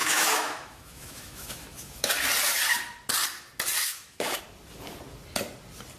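Small trowel scraping patching mortar out of a bucket: a series of rough, gritty scrapes of uneven length, several short ones in quick succession in the middle.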